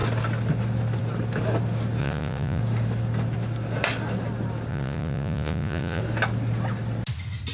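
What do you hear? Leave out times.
Airliner cabin noise inside a United Boeing 777-200 on the ground.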